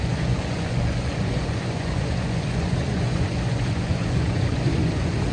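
Steady outdoor background noise: an even hiss with a low hum beneath it, and no distinct events.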